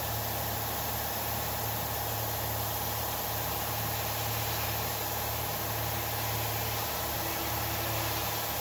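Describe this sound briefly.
Grizzly G0704 milling machine converted to CNC, its spindle running and cutter working through an aluminium extrusion while coolant sprays onto the cut. A steady hum with a constant whine and hiss, no pauses.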